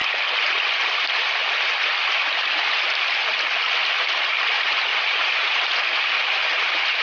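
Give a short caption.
Shallow, rocky forest stream running over stones and a small step, a faint, steady rush of water.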